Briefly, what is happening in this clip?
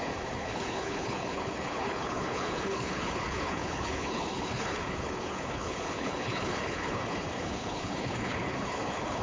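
Tank cars of a freight train rolling past: a steady rumble of steel wheels on rail.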